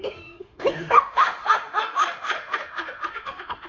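Women laughing, a quick run of short, pitched laughs starting about a second in and carrying on steadily.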